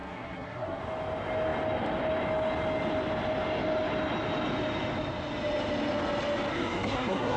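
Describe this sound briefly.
Jet airliner passing close by at low altitude.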